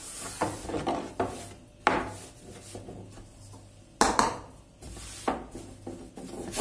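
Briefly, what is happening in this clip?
Long thin wooden rolling pin (oklava) rolling and rubbing over a large wooden pastry board as yufka dough is rolled out thin with starch, in irregular strokes with a few louder wooden knocks.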